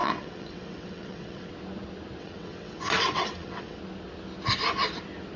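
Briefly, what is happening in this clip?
Kitchen knife cutting small fresh tomatoes on a plastic cutting board: about seven short, irregular taps of the blade on the board.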